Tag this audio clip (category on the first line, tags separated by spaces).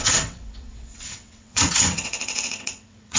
Sound effects > Objects / House appliances
close door lock